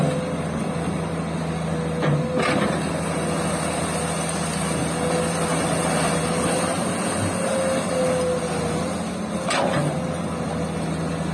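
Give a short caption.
Komatsu crawler excavator's diesel engine running steadily while it digs gravel from a riverbed, with about eight sharp knocks spread through as the bucket works among the stones.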